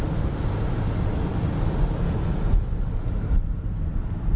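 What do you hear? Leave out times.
Steady cabin noise of a car travelling at motorway speed: a low rumble of engine and tyres on a wet, slushy road, unbroken throughout.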